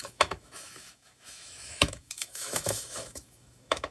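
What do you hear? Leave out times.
Paper scraps and craft supplies being handled on a work table: a few scattered light taps and rustles.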